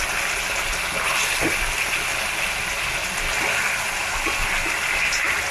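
Spiced fish-curry gravy simmering and hissing in an aluminium kadai, with a few light taps of a metal spatula against the pan and a louder knock about five and a half seconds in.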